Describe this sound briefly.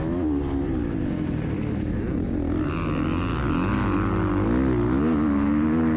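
Dirt bike engine heard close up from the rider's helmet camera, revving up and falling back over and over as it accelerates and shifts through the sand.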